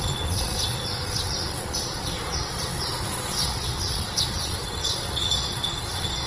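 Background chirping from small unseen animals: short high chirps repeating about three times a second over a faint steady outdoor hum.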